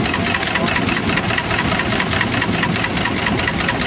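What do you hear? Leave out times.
Single-cylinder steam traction engine running on the belt, its exhaust and motion beating in a rapid, even rhythm.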